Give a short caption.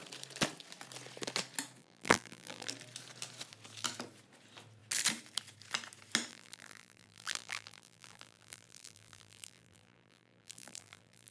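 Black nylon chest holster being handled by hand.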